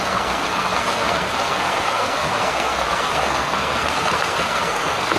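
Shallow creek running over rocks, a steady rush of flowing water.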